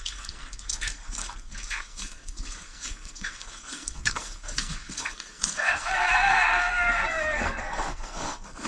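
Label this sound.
rooster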